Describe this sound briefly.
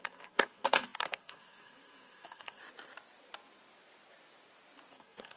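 Plastic telephone housing being handled and turned over on a table.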